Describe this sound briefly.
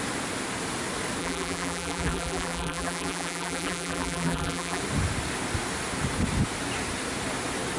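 Steady rushing of running water, such as flow at a flight of canal locks.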